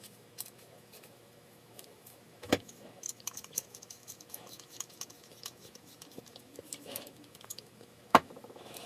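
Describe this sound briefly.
Metal parts of a pressure washer wand being handled and reassembled by hand: scattered clicks, taps and scrapes of brass fittings and tools on a wooden bench.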